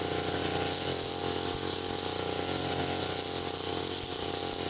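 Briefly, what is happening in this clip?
Two-stroke brush cutter engine running steadily while its 40 cm metal blade cuts short grass; the engine note wavers a little as the blade swings through the cut.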